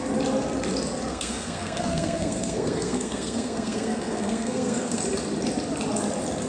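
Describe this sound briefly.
A thin stream of water pouring from a pipe onto the plastic-spoon blades of a small model water turbine and splashing into a plastic bowl below, a steady trickling splash.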